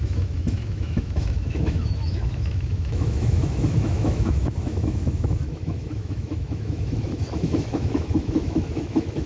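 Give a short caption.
Passenger train running along the line, heard from inside the carriage: a steady rumble of wheels on rail with rattling and clickety-clack.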